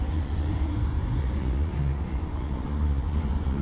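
Cars passing on the street close by, a steady traffic rumble with one car going right past near the end.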